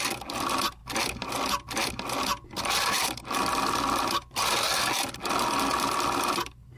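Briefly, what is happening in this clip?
Rotary telephone dial being pulled round and let spin back, digit after digit: each digit is a separate stretch of dial ratcheting and whirring, with short pauses between digits.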